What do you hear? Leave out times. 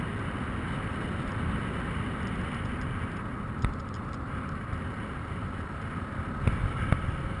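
BMW motorcycle riding a rough dirt track.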